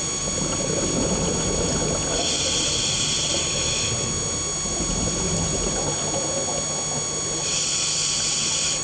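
Scuba diver breathing through a regulator at depth: two long hissing breaths about five seconds apart, and the start of a third at the very end.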